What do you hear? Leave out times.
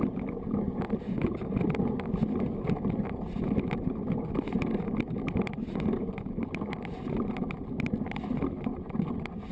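Mountain bike rolling along a gravel dirt road, heard from a handlebar-mounted action camera: a steady rumble of knobby tyres on the loose surface with constant small rattles and clicks.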